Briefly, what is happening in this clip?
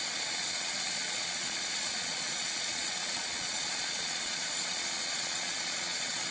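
Ridable-scale live-steam locomotive blowing steam hard from a valve low on its boiler, a steady, loud hiss that holds unbroken throughout, the sound of a boiler blowdown.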